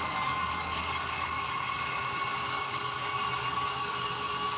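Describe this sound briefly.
Electric drill spinning a washing-machine motor that is wired as a generator, running with a steady whine. The generator is under electrical load, putting out about 155 watts from one stator.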